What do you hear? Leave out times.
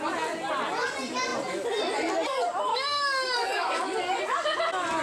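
People laughing over and over in high-pitched voices, with overlapping chatter.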